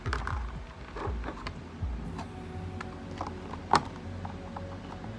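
Small clicks and knocks of hands handling the plastic parts of a 1/16-scale RC truck, with one sharp click about three and a half seconds in.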